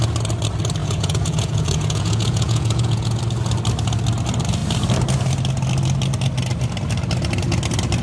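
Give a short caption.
Loud drag-race car engine idling with a rough, lumpy beat.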